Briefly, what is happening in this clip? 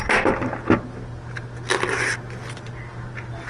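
Scattered knocks and clicks from handling: a foam-packed supercapacitor bank is worked out of a metal ammo can, with cables and parts bumping the box.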